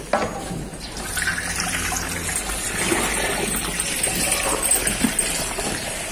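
Milk being poured from an aluminium milking bucket through a funnel into calf feeding bottles: a faint, steady trickle, with a couple of light knocks.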